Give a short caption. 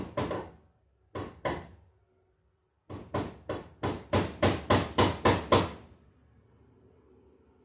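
Hammering: hammer blows on wood, a quick group of about four, two more.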